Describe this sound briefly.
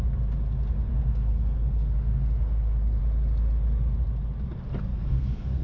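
A MAN TGX 18.510 semi-truck's 12.4-litre straight-six diesel running at motorway speed, heard inside the cab as a steady low drone with road noise.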